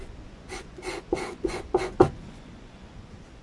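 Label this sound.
pencil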